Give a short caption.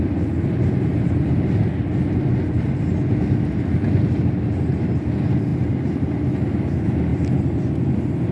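Steady road and engine noise inside a moving car's cabin: a constant low rumble that holds level throughout.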